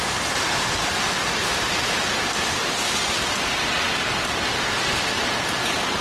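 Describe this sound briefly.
Steady, even rushing noise of outdoor wind and wet weather, fluttering in the low end, with no distinct events.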